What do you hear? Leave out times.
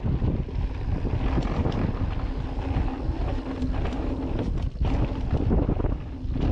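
Mountain bike rattling and knocking over a rough downhill trail, with wind rushing over the microphone and a steady hum through most of it.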